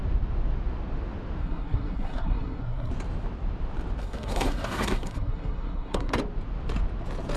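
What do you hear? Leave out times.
Steady low vehicle rumble with scattered clicks, knocks and rattles.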